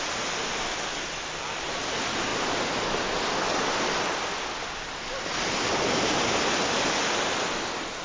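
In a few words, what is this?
ocean waves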